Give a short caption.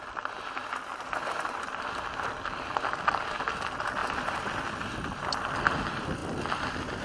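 Mountain bike riding along a dry dirt singletrack: tyres rolling over gravel and dirt, with the frame rattling and clicking over the bumps.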